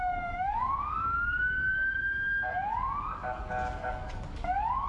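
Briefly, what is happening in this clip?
Ambulance siren wailing, its pitch sliding slowly down and back up in long sweeps.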